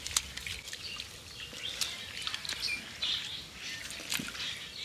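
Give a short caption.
Birds chirping on and off throughout, many short high calls, with light splashing of hands in shallow muddy water and a few sharp clicks.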